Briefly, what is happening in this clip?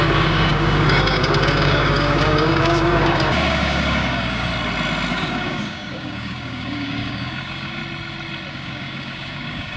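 Fiat 1380 DT tractor with an Iveco 180 hp diesel engine running under load while pulling a disc harrow, the steel discs crunching through soil and stubble.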